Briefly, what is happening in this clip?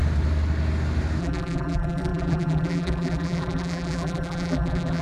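Car engine and road noise heard from inside the cabin on a winding mountain road.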